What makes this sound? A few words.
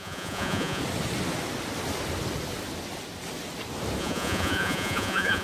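ocean waves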